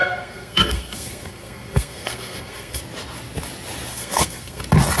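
Metal engine parts handled on a workbench while a piston is fitted to its connecting rod: a short metallic ring at the start, then a few scattered clinks and knocks, with a small cluster near the end.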